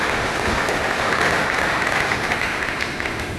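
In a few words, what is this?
applause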